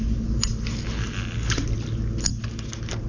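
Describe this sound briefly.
Handling noise from a rod and baitcasting reel being cranked on a retrieve.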